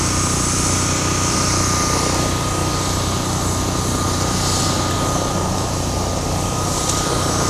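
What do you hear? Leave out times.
A motor running steadily: a low hum with a constant high-pitched whine over it.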